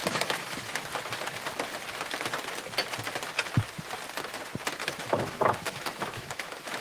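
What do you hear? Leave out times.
Rain falling on a clear corrugated plastic roof.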